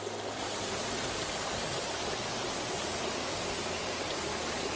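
Steady rushing hiss of hot water and steam at volcanic vents: a steaming hot-spring stream and pool bubbling from the heat.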